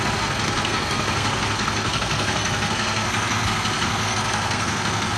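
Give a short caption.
Ford F750 diesel engine idling steadily, heard from beneath the truck's chassis.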